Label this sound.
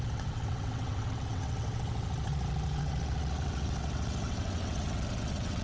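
tractor engine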